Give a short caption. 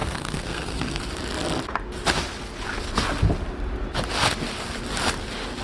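Plastic packaging wrap crinkling and rustling in repeated bursts as it is pulled and torn off a kayak by hand.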